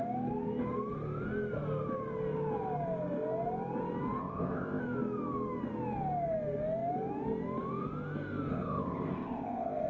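Siren sound played through a concert PA, wailing slowly up and down about every three and a half seconds, over a steady held drone.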